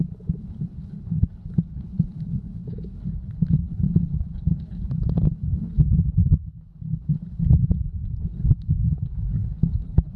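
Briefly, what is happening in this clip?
Muffled, uneven low rumble of water moving around a camera filming underwater.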